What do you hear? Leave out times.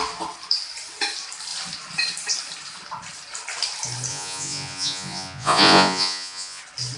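Dishes being washed by hand in a stainless steel sink: water splashing and dishes handled.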